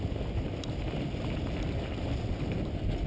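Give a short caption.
Mountain bike rolling over a rough dirt road: wind buffeting the action camera's microphone and tyre rumble, with scattered clicks and rattles from the bike.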